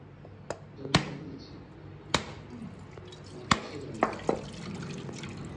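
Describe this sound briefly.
Sharp, hard knocks on a coconut, about seven spread irregularly, as it is cracked open for grating.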